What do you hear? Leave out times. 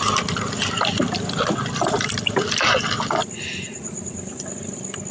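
Water splashing and dripping as a wet trammel net is hauled up over a boat's side by hand.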